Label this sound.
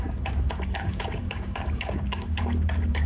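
dog lapping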